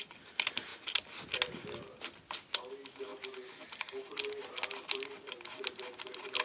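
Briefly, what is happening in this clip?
Irregular small clicks and ticks from fingers screwing a coaxial cable's F-connector onto the cable box's threaded metal port, with handling knocks. A faint voice-like murmur sits underneath.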